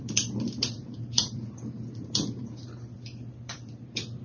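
Scattered light clicks and taps, about eight at irregular intervals, from a glass bong being handled.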